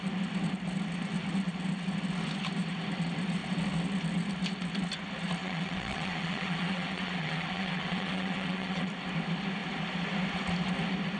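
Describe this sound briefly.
Steady rumble of a road bike's tyres on asphalt, with wind noise, picked up by a camera fixed to the handlebars.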